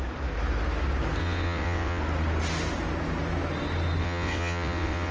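Steady low rumble with a hiss over it, broken by a brief sharper hiss about two and a half seconds in and a single sharp click about four and a half seconds in.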